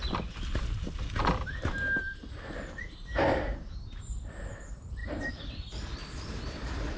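Dry leaf litter crackling under the mountain bikes as they roll to a stop on the path, with a louder knock about three seconds in. Small birds chirp briefly in between.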